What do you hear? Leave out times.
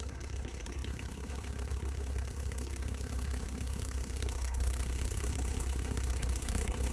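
1940 International Harvester T-9 crawler tractor running steadily as it drives toward the listener, growing louder throughout as it approaches.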